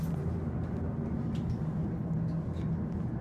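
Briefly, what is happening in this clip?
Steady hum and rumble of an Otis elevator car travelling down, heard from inside the car.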